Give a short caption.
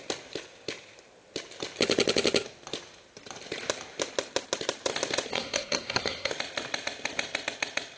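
Planet Eclipse Geo2 paintball marker firing on high-pressure air in fast strings of shots.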